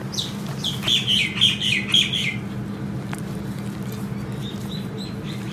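A bird chirping in a quick run of high notes about half a second in, then a few fainter chirps near the end, over a steady low hum.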